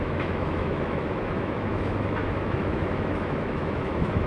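Steady hum and hiss of room noise, with a few faint taps of chalk writing on a blackboard.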